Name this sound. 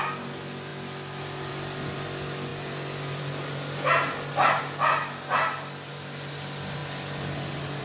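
dog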